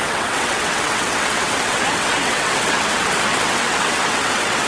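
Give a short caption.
Heavy rain pouring down and floodwater rushing along a street, making a steady, dense hiss.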